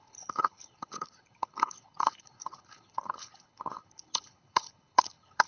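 A hand-held stone repeatedly knocking and crushing on a flat rock surface, grinding scattered grain-like scraps. The short, sharp knocks come in an uneven rhythm of about two to three a second.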